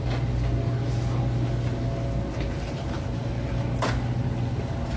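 Supermarket ambience by the refrigerated display cases: a steady low hum, with one sharp click about four seconds in.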